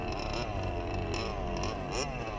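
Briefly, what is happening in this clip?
Motor of a radio-controlled speedboat running fast on the water, its pitch rising and falling over and over as the throttle and turns change, with scattered short clicks.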